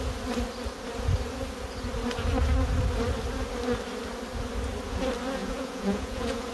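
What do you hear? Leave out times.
Honey bees from an opened hive buzzing, a steady hum of many bees in flight around the beekeeper.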